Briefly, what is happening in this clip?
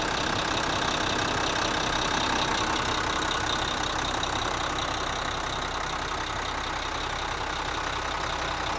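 1999 Mack RD688S roll-off truck's turbocharged diesel engine idling steadily.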